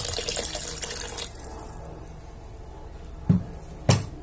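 Water poured into a cast-iron pan of rice and beef rib in broth, splashing for about a second and a half. Two short, dull knocks follow near the end.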